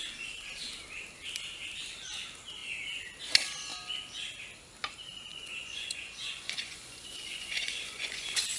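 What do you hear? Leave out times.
Wooden stick stirring and scraping chopped greens and scrambled eggs in a metal wok over a wood fire, with the food sizzling and sharp clicks of the stick on the pan.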